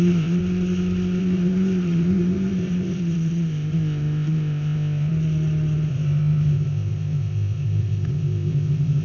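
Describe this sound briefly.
Motorcycle engine running under way, its pitch rising and falling gently with the throttle through the bends.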